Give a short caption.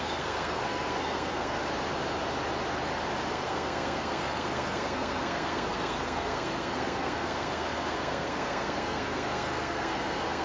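Loud, steady drone of heavy industrial machinery with a low hum underneath, unchanging throughout.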